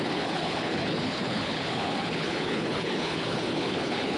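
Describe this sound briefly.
SunJoe SPX-9009-PRO electric pressure washer running, its high-pressure water jet hissing and splattering against a metal kitchen hood baffle filter to strip off degreaser-loosened grease.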